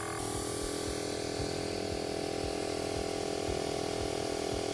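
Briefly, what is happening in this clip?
Viair 450P-RV 12-volt portable air compressor running steadily while it pumps air through its hose into a car tyre.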